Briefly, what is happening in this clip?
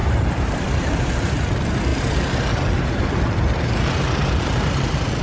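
Steady low rumble of vehicle engines and traffic noise, with no distinct events.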